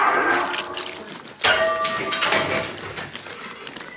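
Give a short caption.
Wet squelching and sloshing as hands knead and squeeze chopped pig lung pieces in a steel basin of water, washing them.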